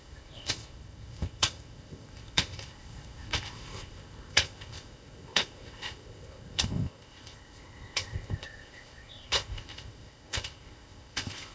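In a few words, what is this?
shovel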